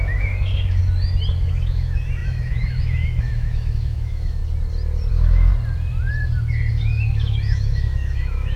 Barlovento, Spanien - Birds, Insects and a Quad
Birds, Insects and a Quad
A vibrant nature environment with lots of birds and insects is used as a playground for some individual fun.